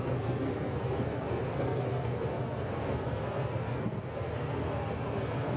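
Vaporetto water bus running steadily under way, its engine giving a low, even hum over the churning of water in its wake. Near the end the engine hum fades back and water and wind noise grow rougher.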